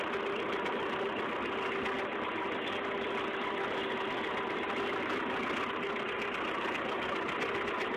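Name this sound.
tractor engine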